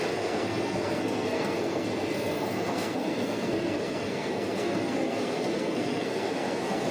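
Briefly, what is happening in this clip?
Passenger coaches of a State Railway of Thailand train rolling past, a steady loud noise of wheels running on the rails.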